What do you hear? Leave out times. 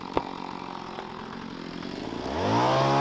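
Two-stroke chainsaw running at high revs with a wavering engine note.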